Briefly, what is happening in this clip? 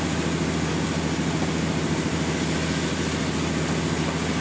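Sawmill running steadily as it saws a large trembesi log: an unbroken engine drone with a low hum and a hiss over it, holding level throughout.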